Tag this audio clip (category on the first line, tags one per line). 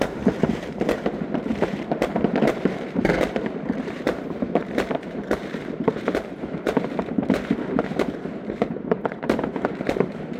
Soundscapes > Urban
2026
FIRECRACKS
FIREWORKS